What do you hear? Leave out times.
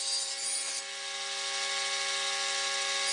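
Table saw of a combination woodworking machine running with a steady whine and cutting through wood in repeated passes: each cut is a long rush of sawing noise, with short breaks between.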